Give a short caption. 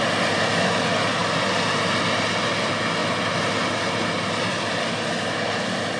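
International 856 tractor's six-cylinder engine pulling under load while its mounted 234 corn picker-sheller picks and shells corn: a steady engine drone blended with the noise of the picking and shelling machinery.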